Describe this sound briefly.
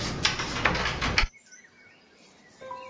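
Clothes rustling, with wardrobe doors and hangers clicking and knocking, over a loud steady hiss.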